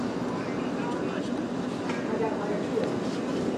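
Indistinct voices of people talking in the background over steady outdoor noise.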